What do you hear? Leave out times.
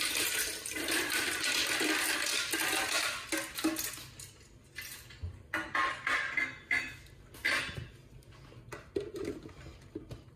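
Panasonic countertop blender crushing ice for a smoothie.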